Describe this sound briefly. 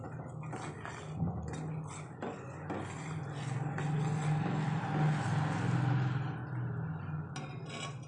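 Steel spoon stirring and clinking against an aluminium pan of sugar syrup boiling down for Mysore pak, with the syrup bubbling.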